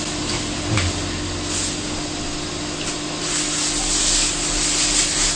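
Clear plastic bag rustling and crinkling as fresh rice noodles are pulled out by hand and dropped into a pan of water, with a steady hum underneath.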